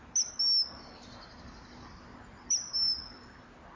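Common kingfisher calls: two loud, shrill, high whistles about two and a half seconds apart, each a short note followed at once by a longer one.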